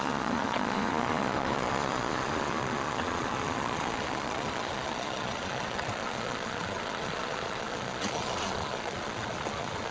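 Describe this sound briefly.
Road traffic at a level crossing: car and truck engines and tyres as vehicles move off over the crossing, a pickup towing a trailer among them.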